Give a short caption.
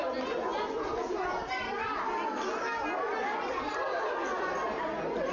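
Many children talking and shouting at once while they play, a loud, unbroken babble of overlapping voices.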